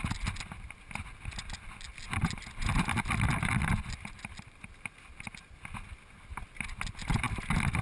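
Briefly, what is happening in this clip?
Rocky Mountain Flatline downhill mountain bike rattling and clattering as it runs down a rocky dirt trail: chain, frame and suspension knocking over stones, with tyre noise on the gravel.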